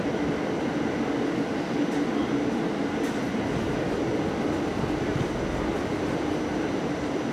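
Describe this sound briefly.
Staten Island Railway train running, heard from inside the car: a steady rumble of wheels on the rails with a constant low hum.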